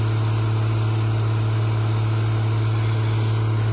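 Ingersoll Rand DD-90 tandem road roller's diesel engine running, a loud, steady deep hum that holds unchanged throughout.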